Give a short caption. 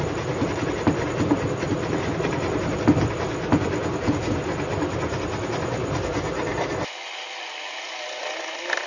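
A hand-held metal blade scraping shavings off the willow face of a cricket bat, heard as irregular scrapes and clicks over a steady low rumble.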